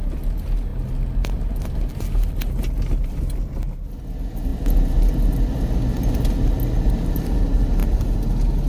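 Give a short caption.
A moving vehicle's ride noise: a steady low rumble of engine, tyres and wind.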